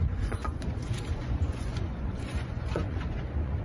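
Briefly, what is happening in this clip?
Split firewood being handled and stacked: a few scattered wooden knocks as pieces clunk against each other and onto the pile.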